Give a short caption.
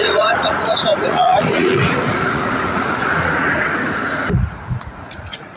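Brief, indistinct talk over steady outdoor road noise.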